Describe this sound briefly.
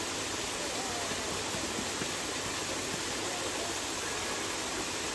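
Waterfall pouring down a rock face: a steady, unbroken rush of falling water.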